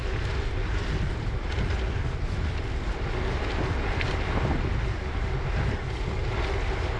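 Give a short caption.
Steady wind noise buffeting the microphone of a camera riding on a moving bicycle.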